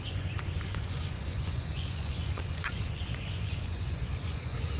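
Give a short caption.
Outdoor ambience.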